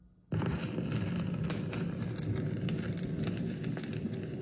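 Turntable stylus set down on a vinyl record with a sudden thump about half a second in, then steady surface crackle and frequent pops from the groove.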